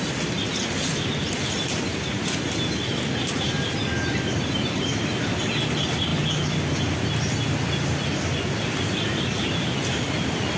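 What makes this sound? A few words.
forest ambience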